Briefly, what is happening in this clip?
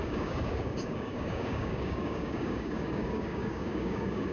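Budd R32 subway car heard from inside, running through the tunnel with a loud steady rumble of wheels on rail and scattered clicks as it slows into a station.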